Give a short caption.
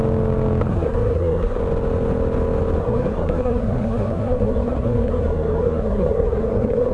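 Yamaha R7's parallel-twin engine through a TOCE full-system exhaust, running under way at a steady pitch.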